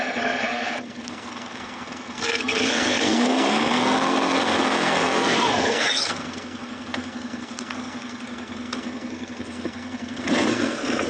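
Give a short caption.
2004 Polaris 600 twin ATV engine running under load while plowing snow, its pitch wavering as the throttle changes.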